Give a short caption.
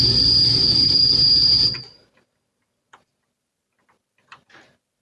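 A loud, steady mechanical-sounding drone with a high squealing tone over a low rumble, like train wheels.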